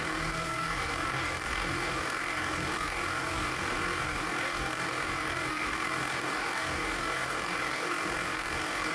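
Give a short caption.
Isuzu Panther's four-cylinder diesel engine idling cold with a steady diesel knock, just after a rebuild with new piston rings and seals.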